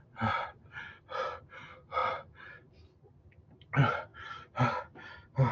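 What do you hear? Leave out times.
A man panting and gasping in quick, breathy puffs, a few of them voiced.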